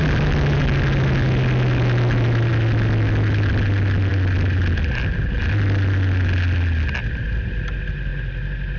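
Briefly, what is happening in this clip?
Kawasaki Ninja motorcycle engine slowing with heavy wind rush on the microphone.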